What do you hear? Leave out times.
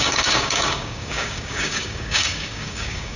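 Loose steel U-bolt hardware, washers and nuts, clinking and rattling as it is handled and fitted by hand onto new leaf-spring U-bolts.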